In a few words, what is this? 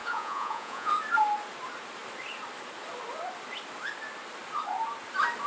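magpie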